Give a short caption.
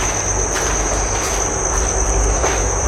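Crickets chirring in a steady high trill, with a few faint footsteps.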